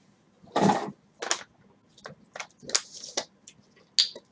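Typing on a computer keyboard: a run of uneven key clicks, with a short rustle about a second in.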